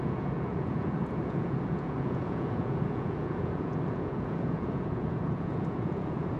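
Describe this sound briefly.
Steady road and engine noise of a car at highway speed, heard from inside the cabin: an even, low rumble with no distinct events.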